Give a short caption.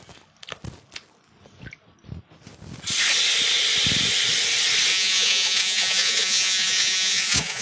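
A few knocks and handling noises.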